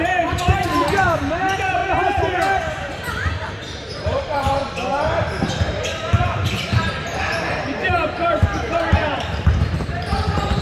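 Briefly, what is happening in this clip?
Indoor basketball game on a hardwood gym court: the ball bouncing and players' and spectators' voices shouting and chattering in a large echoing hall.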